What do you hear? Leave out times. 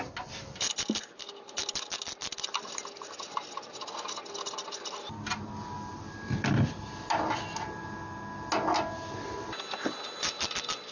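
Ratchet wrench with a 10 mm socket clicking in quick runs as it undoes the nuts on an exhaust manifold heat shield, mixed with metal clinks from handling the loosened nuts.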